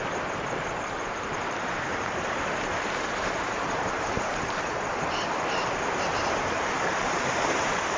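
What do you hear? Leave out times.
Steady, even rush of a rain-swollen stream running in spate, fast muddy floodwater flowing through a drain channel after heavy rain.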